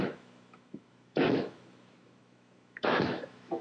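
Pneumatic brad nailer firing brads into pine back boards: three sharp shots about a second and a half apart, each a quick bang and a puff of air, with a fainter click near the end.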